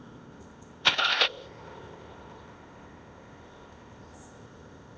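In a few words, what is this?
outdoor ambience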